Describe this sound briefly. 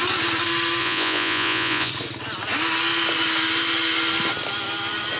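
Small electric motors and gearboxes of a model RC excavator whining as it drives its tracks and works its arm, the pitch stepping up and down.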